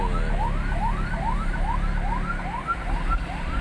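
Emergency siren wailing in short rising whoops, about three a second, heard from inside a moving car over the steady low rumble of road and engine.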